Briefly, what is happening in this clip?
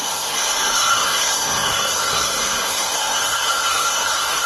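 Steady hum of a powered-up vertical machining center, with a few held high whining tones.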